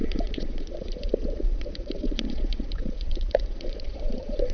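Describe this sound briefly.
Underwater water noise: a steady, muffled low rush of moving water, dotted with scattered sharp clicks.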